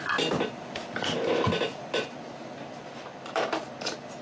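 Sharp plastic clicks and small knocks from handling a Canon Rebel DSLR body as its battery goes in and its controls are worked, scattered irregularly, about eight or nine in all.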